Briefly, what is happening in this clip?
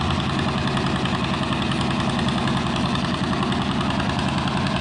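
Antique John Deere two-cylinder tractor engine running steadily under load as it pulls a weight-transfer sled, with an even, rapid firing beat.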